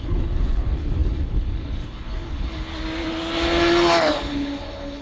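Classic racing superbike passing at speed. Its engine note climbs and gets louder as it approaches, then drops in pitch as it goes by about four seconds in. A heavy rumble of wind buffets the microphone throughout.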